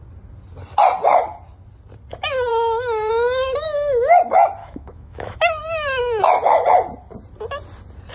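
French Bulldog puppy demand-barking to be let onto the bed: two sharp barks, a long wavering whine-howl, two more barks, another drawn-out whine falling in pitch, then three quick barks.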